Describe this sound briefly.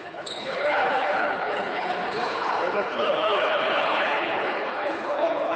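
Voices calling out across a large, echoing gym during an indoor children's football match. A futsal ball is kicked and bounces on the wooden floor, heard as scattered sharp knocks.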